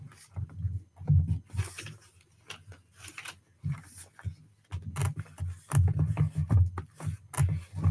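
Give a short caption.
Paper being handled and pressed flat by hands on a wooden desk: scattered rustles and small clicks.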